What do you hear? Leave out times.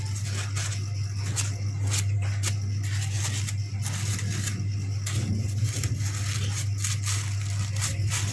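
Crepe paper rustling and crinkling as it is handled, with scattered short clicks and scrapes, over a steady low hum.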